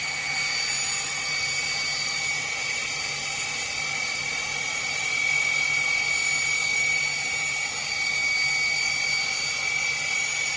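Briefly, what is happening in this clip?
The twin Turbomeca Marboré turbojets of a Morane-Saulnier MS.760 Paris running, heard from inside the cockpit: a steady high-pitched whine over a constant rushing noise.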